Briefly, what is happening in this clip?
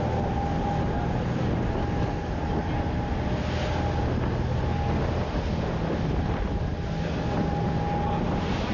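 Motorboat engine running steadily at speed, with a steady whine in its note, over the rush of the churning wake and wind buffeting the microphone.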